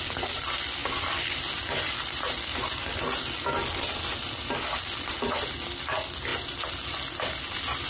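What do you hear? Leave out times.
Chicken fried rice sizzling in hot oil in a cast-iron skillet, with a steady high hiss.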